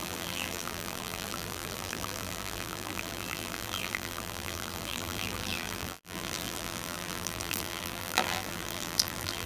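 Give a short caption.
Wrapped chicken-vegetable rolls deep-frying in hot oil in a pan.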